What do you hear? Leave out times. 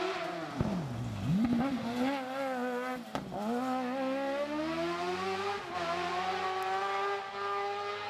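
Modified Fiat 500 race car driven hard, its engine revving high and rising and falling again and again as it shifts and brakes through the turns.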